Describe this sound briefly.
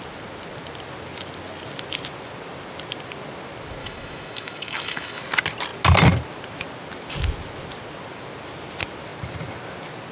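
Small tools and model parts being handled on a workbench: sparse light clicks and taps with two short bursts of rustling and scraping.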